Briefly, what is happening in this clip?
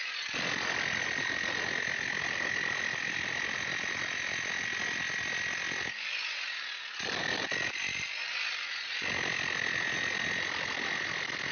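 Small electric breaker hammer with a chisel bit chipping into concrete and brick.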